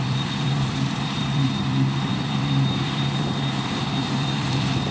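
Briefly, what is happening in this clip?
Deutz-Fahr 5690 HTS combine harvester running steadily under load while cutting spring barley: a loud, even engine hum with a constant high whine above it and the noise of the working machinery.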